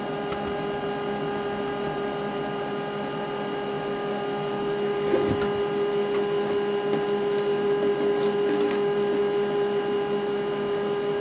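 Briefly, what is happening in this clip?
HP LaserJet MFP M140w laser printer running a steady motor whine while it initializes a newly installed toner cartridge.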